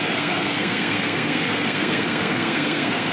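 Automatic car wash running, heard from inside the car: a steady rush of water spray and wash machinery, with a brief hiss about half a second in.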